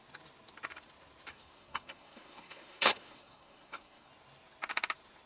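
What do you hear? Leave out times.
Metal hand tools and engine parts clinking and rattling in short bursts with scattered light taps, as the bottom end of an upturned engine is worked on.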